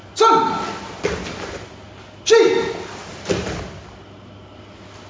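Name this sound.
shouting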